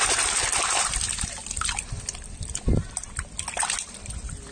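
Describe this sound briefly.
Muddy water sloshing and splashing in a bucket as plastic toy vehicles are swished and scrubbed in it by hand, in three long spells with a few sharp knocks in between.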